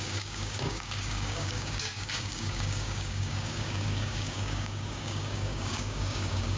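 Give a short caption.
Sliced onions and bay leaves sizzling in hot oil in an iron kadai, with a steel spoon scraping and stirring against the pan.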